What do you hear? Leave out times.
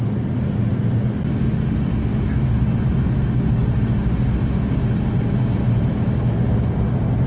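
ATR 72 twin-turboprop engine and propeller drone heard from inside the cabin while the plane taxis.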